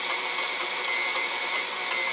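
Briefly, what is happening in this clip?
Countertop blender starting up abruptly and running steadily at speed, crushing ice cubes in a water-based shake, with scattered clicks of ice striking the jar over the motor whine.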